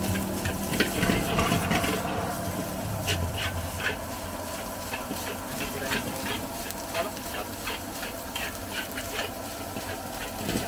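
Long metal spatula scraping and clinking against a large steel wok as fried rice is stir-fried, in irregular strokes a few times a second, over a steady hiss of sizzling rice and steam.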